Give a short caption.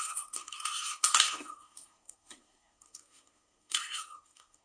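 Metal spoons scraping and clinking against bowls in quick, irregular bursts as two people hurriedly scoop up chow mein noodles.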